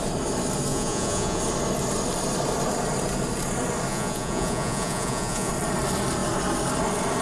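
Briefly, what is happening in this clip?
Handheld butane torch burning steadily as it sears the raw beef slices on top of a sushi roll.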